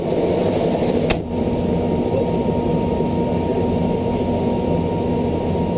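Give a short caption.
Helicopter engine and rotor running steadily, heard from inside the cabin.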